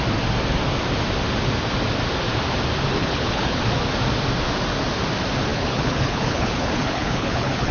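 Steady rush of a tall waterfall and the rocky river rapids below it: an even, unbroken noise.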